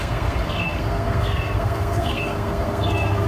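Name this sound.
bird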